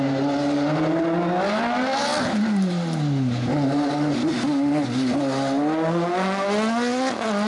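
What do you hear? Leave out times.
Osella PA9/90 sports-prototype race car engine at high revs, its pitch climbing and dropping again and again as the driver accelerates and brakes through the slalom chicanes, with tyres squealing.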